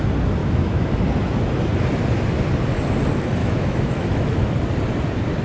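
Surf breaking and washing over a sandstone rock ledge, a steady rushing of sea water.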